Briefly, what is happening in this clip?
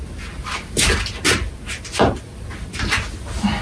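Handling noise.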